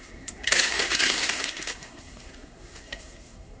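Yarn skeins being handled, their paper label bands crinkling in one burst of about a second, starting about a second in.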